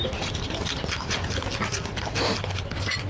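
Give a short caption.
Spoon stirring thick, wet flour batter in a bowl: irregular soft squelching and scraping, with a sharper click now and then.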